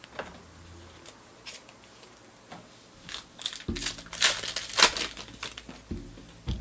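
A trading-card pack's wrapper being torn open and crinkled, with the loudest crinkling a little past the middle. Light ticks from handling the cards come before and after it.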